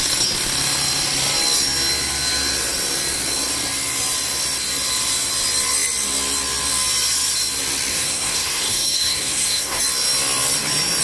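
Table saw running and ripping a thin olive wood board, with a steady motor hum under the cutting noise. It drops away near the end as the cut finishes.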